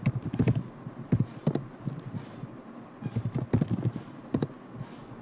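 Typing on a computer keyboard: two bursts of keystrokes with a pause of about a second between them.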